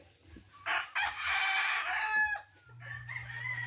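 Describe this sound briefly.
Heritage chickens feeding: a rooster crows several times, each crow loud and drawn-out, between long runs of rapid clucking from the hens.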